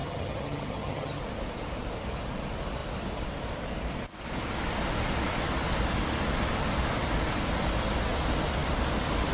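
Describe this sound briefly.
Floodwater rushing steadily over a concrete weir.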